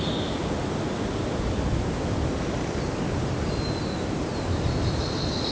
Soundscapes > Nature
Quiet forest ambience recorded
Recorded with MKH8040 and MixPRE 6 II. Looking for feedback because to me this sounds very hissy. Is it something wrong with my gear or setup or this the best this setup can do? Thanks!